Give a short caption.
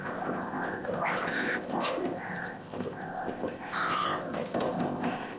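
Very young Soft Coated Wheaten Terrier puppies barking and growling in play, short irregular calls from several pups at once, with brief lulls.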